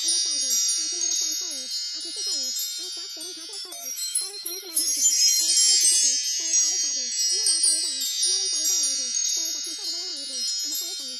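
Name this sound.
wind chime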